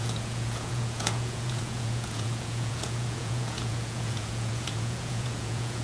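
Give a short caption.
Greyhound licking dog ice cream out of a small cup, its tongue making irregular wet clicks and taps against the cup, over a steady low hum.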